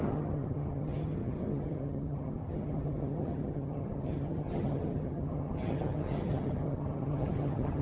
Freight Train From Under the Bridge - 30 Peter Hughes Dr, Fremantle WA 6160, Australia - Freight Train Under The Bridge
This is a fairly amateur recording, but it is one Ive been trying to get for a couple of weeks now.
The sound under the bridge when a freight train comes past is quite other-worldly, and very different from the passenger train. I have tried to capture this many times, but the timing is awkward as I need to cycle quickly from work to catch this particular freight train. Sometimes I'm too late, sometimes I'm early and I leave before its arrived.
What I love about it is how quickly the sound attacks after a very feint and relatively long build-up. The locomotive is quite loud, and the following carriages are relatively quieter. However, the sound just vanishes as quickly as it attacks when it leaves the bridge and leaves you in a relative silence.
The bridge underneath is an interesting shape - I will take a photo of it and add it to this description.
zoom h2n surround mode. zoom windjammer. ATH-Mx40 headphones.
30 November 2017, ~18:00